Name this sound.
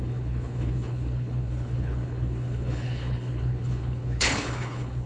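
machine hum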